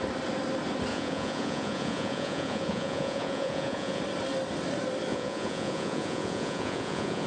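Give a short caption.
Vintage electric tram passing close on rails: the rumble and clatter of its wheels on the track, with a steady whine from its motors that fades as it goes by.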